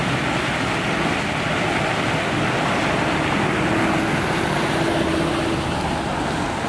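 Steady rushing noise of traffic and wind, with a faint engine hum.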